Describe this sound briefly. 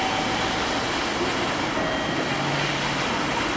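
Steady hiss of a rain-wet city street, with a few faint, brief tones.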